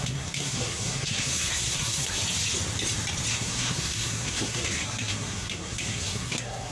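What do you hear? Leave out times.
A metal spatula scrapes and clatters against a large iron wok as chicken Manchurian pieces are stir-fried, over a steady sizzle and a low hum.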